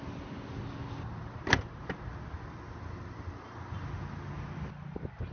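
2014 Mercedes-Benz CLS 550's power trunk lid closing by itself at a touch of its one-touch close button. It latches shut with one sharp click about one and a half seconds in, and a smaller click follows just after.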